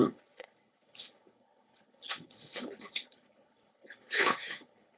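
Close-up mouth sounds of eating juicy fruit: a few short, wet bites, chews and slurps separated by silent gaps, with a cluster of them in the middle.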